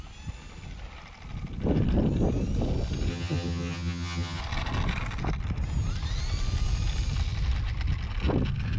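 Strong wind buffeting the microphone of a camera mounted on an E-flite Valiant RC plane, growing much louder about one and a half seconds in. Behind it the plane's brushless electric motor gives a thin whine that rises and falls in pitch a couple of times.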